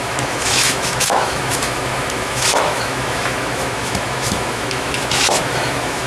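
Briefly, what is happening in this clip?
Chef's knife cutting onion and green onions on a plastic cutting board.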